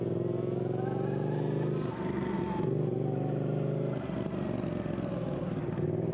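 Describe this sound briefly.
Motorcycles riding, a Sur Ron X electric dirt bike and a Yamaha FZ-07: the motor pitch rises and falls several times as they speed up and slow down.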